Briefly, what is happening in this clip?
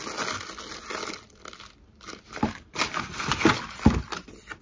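Paper being torn by hand and rustled, in irregular bursts with a few short pauses.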